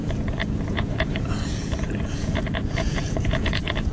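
Irregular small clicks, taps and scrapes of a fillet knife and a live, flapping blackfish on a boat's fish-cleaning board, over a steady low rumble.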